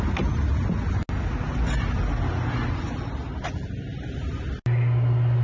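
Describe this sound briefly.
Low noise of a car and parking garage picked up by a handheld phone, with a few sharp knocks from the phone being handled.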